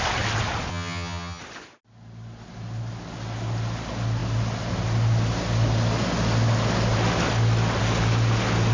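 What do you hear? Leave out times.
Sea water washing and wind rushing past a catamaran under way, over a steady low hum.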